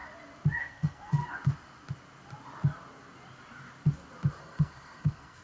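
About a dozen soft, dull taps on an iPad's glass screen, irregularly spaced in two quick clusters, as a stylus or fingertips tap and drag on the canvas.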